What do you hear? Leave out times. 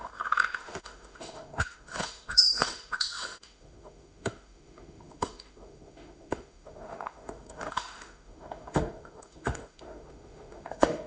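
Hands squeezing and rubbing a spiky rubber stress toy, making irregular squishy, crackly handling noises with scattered clicks.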